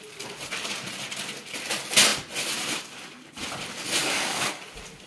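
Wrapping paper tearing and rustling as a present is unwrapped, in several noisy bursts, the loudest about two seconds in.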